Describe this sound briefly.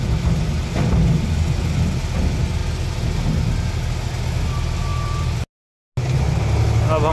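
Goods truck's diesel engine running, heard from inside the cab: a steady low drone.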